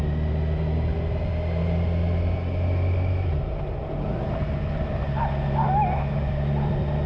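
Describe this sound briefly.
Kawasaki motorcycle's inline-four engine pulling at road speed over wind rush.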